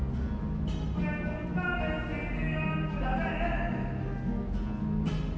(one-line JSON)
{"title": "neoscenes: L-train station singer", "date": "2007-12-11 22:05:00", "latitude": "40.72", "longitude": "-73.96", "altitude": "6", "timezone": "US/Arizona"}